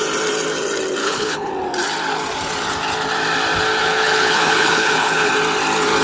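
RC burnout car spinning its rear tyres against the ground, a harsh continuous rasping scrub over a steady motor whine, which cuts in abruptly just before and holds on.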